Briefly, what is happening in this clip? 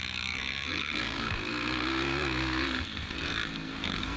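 Sport quad's engine heard from onboard at racing speed, revving up and falling back over and over as the throttle opens and closes through the track's turns and bumps, over a constant rush of wind and track noise.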